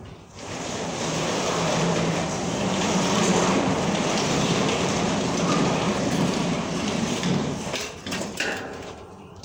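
Steel folding garage door being pulled shut along its track: a long continuous rolling rumble of the hinged panels for about seven seconds, then a few knocks near the end as the panels close up.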